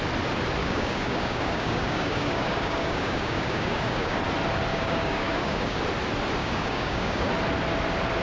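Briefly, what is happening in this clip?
Steady hiss of static and atmospheric noise from a Grundig S350DL shortwave receiver set to wide bandwidth and tuned to a CB channel on 27.028 MHz, with no station coming through.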